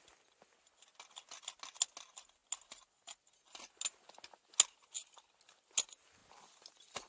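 Irregular sharp clicks and clinks of ice-climbing hardware being handled close by, with one loud clink a little before the five-second mark and another about a second later.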